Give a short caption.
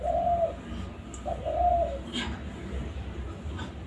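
Dove cooing.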